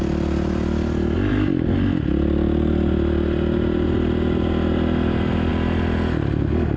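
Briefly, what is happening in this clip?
Dirt bike engine running under load as the bike is ridden across sand, heard close up from the bike itself. The engine note holds steady, with its pitch dropping and climbing back several times as the throttle changes.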